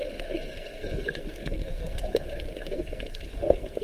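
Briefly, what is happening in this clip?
Muffled water movement heard underwater through a GoPro HERO4 Silver's waterproof housing: a steady low wash and sloshing, with scattered faint clicks and knocks.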